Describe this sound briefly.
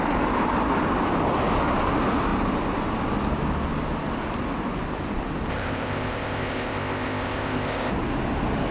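Road traffic: cars passing one after another, the noise swelling and fading several times over a steady outdoor rumble.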